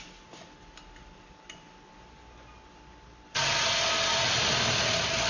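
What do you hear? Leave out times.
A reciprocating saw (Sawzall) cutting through the aluminium center differential housing of a Subaru 5-speed transmission.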